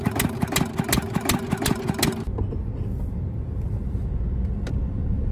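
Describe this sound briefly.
Small stationary diesel engine of a wooden river boat running with a rapid, even knocking clatter.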